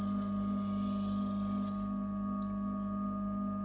monheim, klappertorstr, fischräucherei - monheim, klappertorstr, fischräucherei, messer
schärfen eines messers am motorisiertem schleifstein
soundmap nrw - social ambiences - sound in public spaces - in & outdoor nearfield recordings
klappertorstr, fischräucherei weber